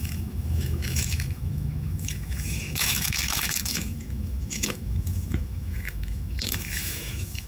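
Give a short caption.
Rustling and crunching of dry leaves and loose stones being moved by hand, with a few sharp clicks of stone on stone.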